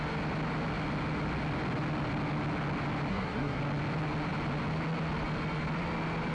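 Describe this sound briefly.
A small drone's electric motors and propellers whining steadily in flight, heard up close from its onboard camera.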